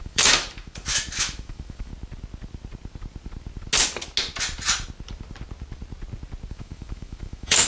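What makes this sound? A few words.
air rifle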